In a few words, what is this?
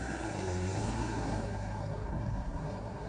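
motorcycle engine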